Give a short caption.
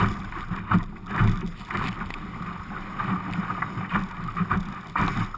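Choppy water slapping and rushing against the hull of an Optimist sailing dinghy under way, in uneven splashes, with wind buffeting the microphone.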